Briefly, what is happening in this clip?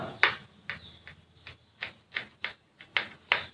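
Small kitchen knife cutting through a white-bread sandwich.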